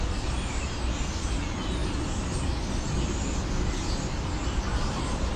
Moorlinse, Berlin-Buch, Deutschland - starlings (Sturnus vulgaris), remote traffic
many starlings (Sturnus vulgaris) chatting in the dense reed at Moorlinse pond, Berlin Buch. Intense drone from the nearby Autobahn ring
(Sony PCM D50, Primo EM272)